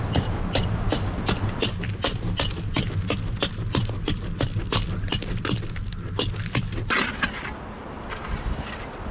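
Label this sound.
hatchet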